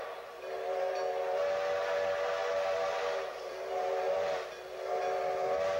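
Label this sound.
steam whistle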